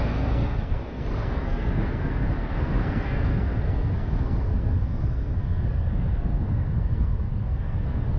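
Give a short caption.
City road traffic noise from a car driving along.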